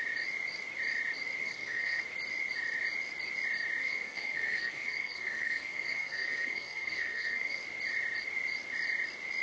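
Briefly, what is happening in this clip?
iOS 15 'Night' background sound: a recorded chorus of crickets and other insects trilling steadily at night. A high trill holds throughout.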